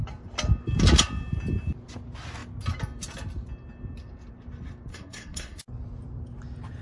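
Metal clinks and knocks of a steel bracket plate being fitted onto a welding table's square steel upright and its bolt. The loudest clank comes about a second in and rings briefly, followed by scattered lighter clicks.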